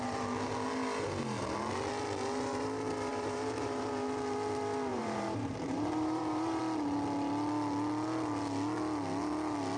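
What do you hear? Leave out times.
Mud truck's engine, through upright exhaust stacks, held at high revs as the truck drives through a mud pit.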